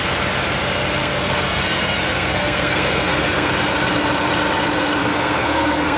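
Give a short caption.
Vibratory hammer on an RTG RG 19 T piling rig driving steel sheet piles.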